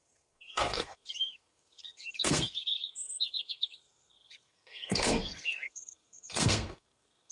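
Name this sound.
toy pieces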